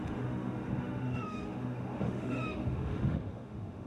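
Gulls calling in short cries that fall in pitch, three times, over a steady low engine hum.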